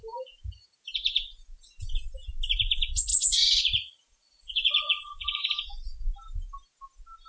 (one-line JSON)
{"title": "klaushagen, uckermark", "date": "2010-04-10 14:58:00", "description": "sounds on a farm", "latitude": "53.23", "longitude": "13.58", "altitude": "107", "timezone": "Europe/Berlin"}